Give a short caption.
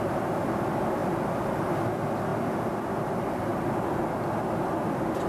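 Steady cabin noise of a Boeing 777-200ER at cruise: an even rush of airflow and engine drone.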